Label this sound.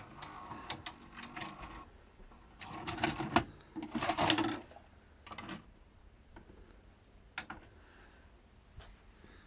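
VCR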